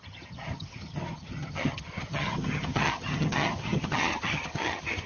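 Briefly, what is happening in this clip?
Hoofbeats of a dressage horse trotting on a soft rubber-chip arena surface: a steady, rhythmic run of muffled thuds.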